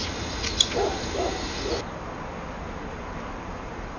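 Felt-tip permanent marker writing on a battery's plastic label, giving a few short squeaks in the first two seconds; after that only a faint steady background is heard.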